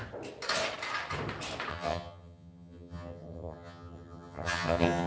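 Hand work in ceramic floor tiling: a tile and hand tools scraping and clinking against the sand-and-cement bed and the laid tiles, in two spells of clatter, the second near the end.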